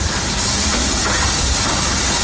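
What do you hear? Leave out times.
Steam locomotive close by: a steady hiss of steam over a low rumble, with a couple of faint metallic clicks.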